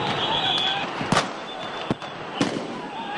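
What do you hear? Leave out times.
Police weapons firing to disperse a crowd: about seven sharp bangs at uneven intervals.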